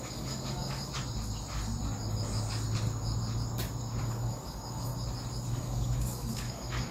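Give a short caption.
Crickets chirring steadily in the background, a fine rapid pulsing with no pauses. There are scattered faint clicks and a low hum that comes and goes.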